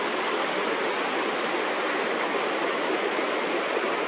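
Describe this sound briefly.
Mountain creek rushing over rocks and small cascades, a steady loud rush of water.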